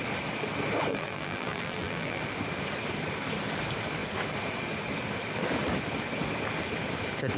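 Steady night-time outdoor ambience: a constant faint insect drone over an even background hiss, with a few faint distant voices and one short spoken word near the end.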